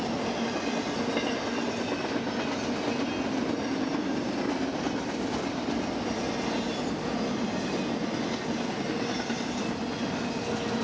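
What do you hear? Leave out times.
Double-stack intermodal freight train's loaded well cars rolling past: a steady, even noise of steel wheels running on the rails.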